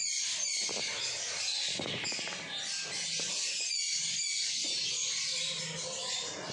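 Budgerigars chattering: a dense, continuous stream of rapid chirps and warbles, with a few short knocks, the clearest about two seconds in.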